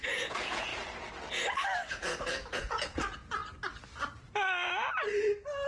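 A person laughing hard in repeated, uneven bursts, with a higher, squealing stretch of laughter about two-thirds of the way through.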